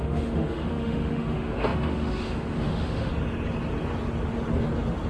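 An engine running steadily with a low, even hum, and a single sharp tick about two seconds in.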